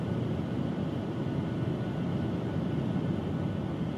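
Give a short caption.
Steady in-flight cabin noise of a Boeing 737 MAX 9 in flight: its CFM LEAP-1B turbofan engines and the air rushing past the fuselage, heard from a window seat, a deep even rumble with a faint steady high whine.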